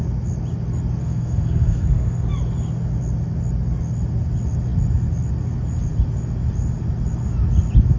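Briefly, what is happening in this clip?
Steady low hum of a car engine idling, under a hiss of light rain.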